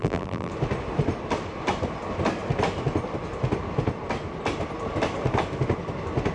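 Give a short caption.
Indian Railways passenger coaches rolling past at close range, their wheels clattering over the rail joints in a steady, unbroken clickety-clack.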